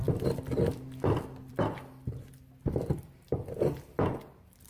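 Stone pestle mashing avocado in a granite molcajete: a run of uneven knocks, roughly two a second, as the pestle strikes through the mash against the stone bowl.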